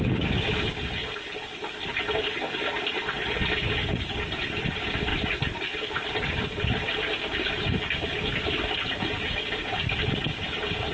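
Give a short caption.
Water from a small spout pouring steadily into a garden koi pond, with a few short low thuds or splashes.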